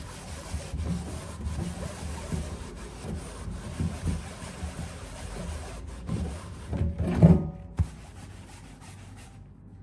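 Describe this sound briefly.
Continuous scrubbing against a hard surface, broken by light knocks and clatter.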